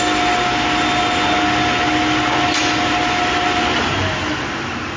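Sliding table saw whirring just after a cut, its sound dying away steadily as the blade coasts down, with one sharp click a little past halfway.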